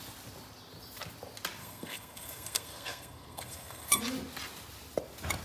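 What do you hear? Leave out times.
Two English bulldogs playing over a chew toy on a wooden floor: faint scattered clicks and taps.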